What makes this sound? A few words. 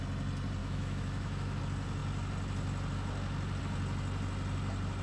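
truck engine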